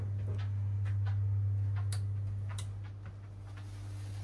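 Steady low hum inside a VR Pendolino train, with a few light ticks in the first three seconds; the sound eases slightly about three seconds in.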